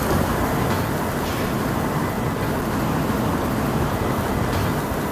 A protective fence was mounted around a very slow going construction site. On windy days the fence ripples and rattles along its posts and sounds like a thousand chimes echoing.
Eastern Ontario, Ontario, Canada